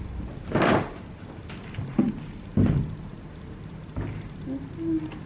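Paper and small objects handled on a tabletop. There is a papery swish about a second in, then a couple of light knocks as things are set down, and more brief paper rustles near the end.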